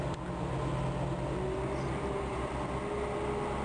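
A hydraulic excavator's diesel engine running steadily at close range with a low throb, and a higher whine joins about two seconds in.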